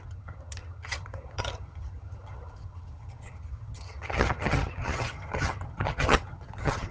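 A moist towelette packet being torn open by hand and the wipe pulled out and unfolded: scattered small crinkles and tearing sounds, sparse at first and getting busier about halfway through.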